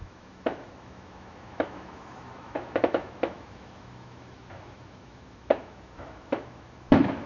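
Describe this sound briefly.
Aerial firework shells bursting at a distance: a string of sharp bangs at irregular intervals, each trailing off in a short echo.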